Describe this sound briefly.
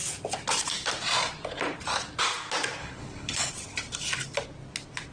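Folded cardstock pieces being handled and laid down on a cutting mat: an irregular run of paper rustles, light taps and clicks.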